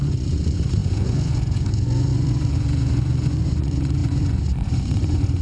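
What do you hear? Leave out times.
ATV engine running under way, its pitch rising and falling with the throttle.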